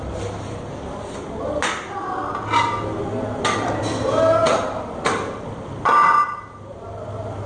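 Sharp knocks of butchering, the loudest about six seconds in as a heavy meat cleaver chops down onto a wooden chopping block, leaving a brief metallic ring. Men's voices murmur underneath.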